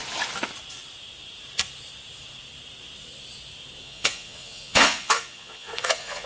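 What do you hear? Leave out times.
Irregular sharp knocks and cracks, a couple of dozen of them at uneven intervals, over a steady high-pitched drone of rainforest insects.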